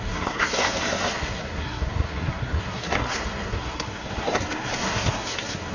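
A hooked fish splashing and thrashing at the water's surface in a few short bursts, over a steady low rumble of wind on the microphone.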